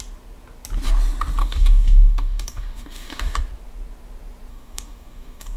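Computer keyboard being typed on in short, irregular bursts of key taps while text is edited. A dull low thump or rumble comes about a half to one and a half seconds in, louder than the typing.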